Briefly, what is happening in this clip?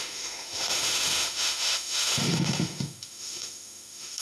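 Plastic choke lever on a Husqvarna 445 II chainsaw being flipped by hand, snapping into its positions with sharp clicks, some of them in quick runs. Duller knocks come from the saw's plastic housing being handled.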